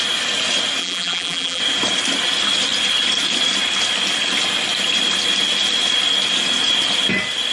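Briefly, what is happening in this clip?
Kitchen tap running water over a non-stick grill plate in a stainless steel sink, with a high steady whistle in the flow.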